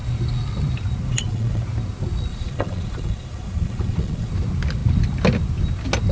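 Steady low rumble of wind and water on open water around a boat, with a few scattered sharp clicks and knocks: the sharpest about one and a half seconds in, several more in the last two seconds.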